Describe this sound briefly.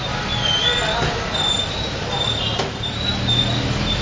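Busy street ambience: motor traffic running with a steady low rumble, short horn toots, and background voices.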